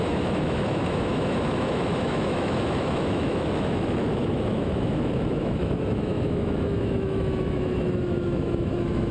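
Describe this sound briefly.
Motorcycle engine running hard at track speed, its note sinking and rising slowly rather than jumping through gear changes, over a heavy, steady rush of wind noise on the bike-mounted camera.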